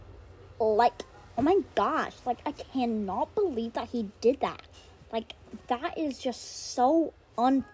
Speech > Solo speech
Average White women
White women blabbing
female, speak, english, White, talk, annoying